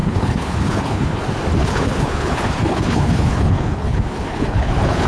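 Small waves breaking and splashing against a sloping concrete seawall, under heavy wind buffeting the microphone with an uneven rumble. The splashing is a little stronger near the end.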